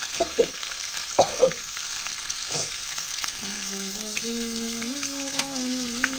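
Sliced onions frying in hot oil with fenugreek and cumin seeds in a steel kadai: a steady sizzle, with the steel spoon clinking and scraping against the pan several times in the first half as they are stirred. A low steady tone that shifts pitch in a few steps comes in over the second half.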